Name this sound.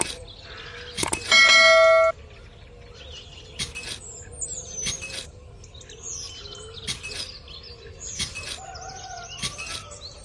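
birdsong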